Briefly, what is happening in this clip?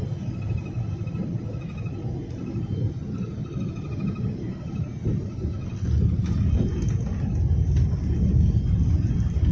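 Airliner cabin noise during the landing roll: a steady low rumble of engines and runway.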